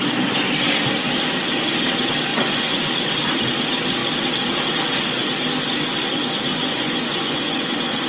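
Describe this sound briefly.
Fidget spinner spinning on a wooden tabletop, its ball bearing giving a steady mechanical whir that very gradually gets quieter.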